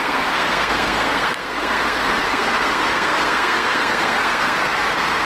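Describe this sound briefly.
Steady, dense buzz of a swarm of bees flying close around the microphone.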